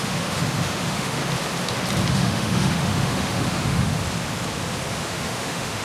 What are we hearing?
recording of light rain
storm, rain